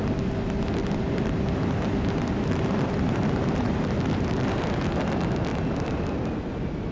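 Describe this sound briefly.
Turbocharged 2022 Ski-Doo Mach Z snowmobile at full throttle on a top-speed run, its engine nearly buried under heavy wind rush.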